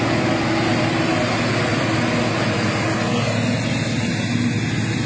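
Self-propelled silage harvester working through standing corn: a steady, loud engine drone mixed with the rush of its cutting and chopping gear.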